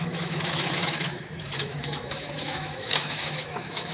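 Clear plastic bag of vegetables crinkling and rustling as it is handled, with a few light clicks, over a steady low hum.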